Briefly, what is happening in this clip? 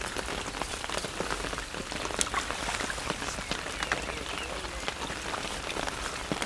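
Steady rain falling on a fishing umbrella and the lake surface, a dense haze of small drop ticks.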